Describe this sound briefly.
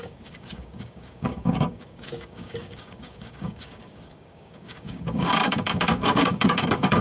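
Long-haired hamster gnawing on its clear plastic cage, rapid scratchy clicks of teeth on plastic.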